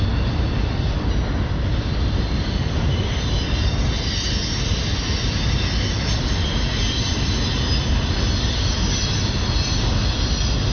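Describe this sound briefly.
Freight train of autorack cars rolling past in a steady loud rumble, with thin high wheel squeal coming and going throughout.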